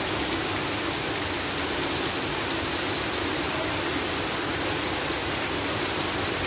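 Heavy rain falling steadily on wet ground, an even hiss. A short wavering call cuts through near the end.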